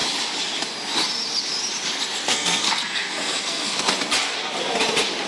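Radio-controlled short-course trucks racing on a dirt track: their electric motors whine, one whine rising in pitch about a second in, over a steady rush of noise with scattered sharp clicks and knocks.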